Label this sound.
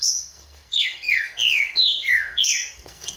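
songbird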